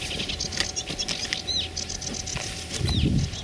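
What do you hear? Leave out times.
Footsteps swishing through tall grass as a person walks.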